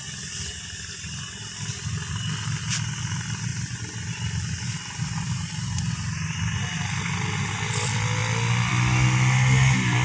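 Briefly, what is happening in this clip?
Outdoor ambience of steady insect chirring, with wind rumbling on the microphone.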